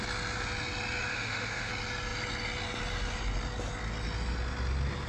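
Small 3D-printed RC boat's brushless electric motor and propeller running under power, a whine that wavers in pitch. A low rumble joins it about three seconds in.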